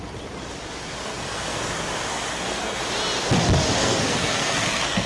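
Aerial fireworks shells going off: a deep boom about three and a half seconds in, with a short whistle just before it, and another boom near the end. A steady rushing noise builds up underneath.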